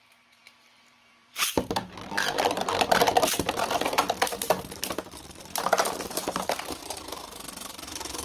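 Beyblade Burst spinning tops ripped off their launchers about one and a half seconds in, then clattering and clicking against each other and the plastic stadium in a fast, dense rattle with two loud clash peaks. The fight is aggressive and ends in a burst, with a top left spinning and rattling on the stadium floor.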